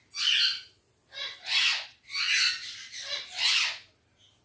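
A pet bird squawking repeatedly: about five harsh calls, each about half a second long, roughly one a second.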